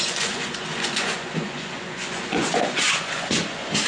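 Gloved hands handling a wooden bee package box on a sheet of cardboard: faint rustling and a few light knocks, clustered in the second half.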